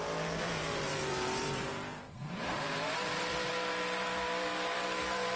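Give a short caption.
A burnout car's engine held at high revs with the tyres spinning and squealing.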